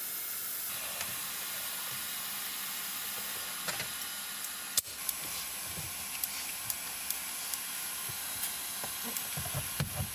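Compressed air hissing steadily as it is blown into a car's air-conditioning unit to dry the freshly washed evaporator, with a few clicks and low thumps of handling near the end.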